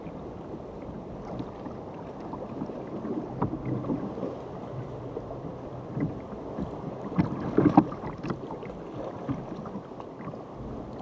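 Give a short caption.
Water lapping and slapping against a sea kayak's hull under way, with frequent short, sharp splashes.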